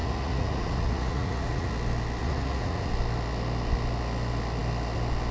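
Steady low hum with a faint, even hiss underneath: background room noise.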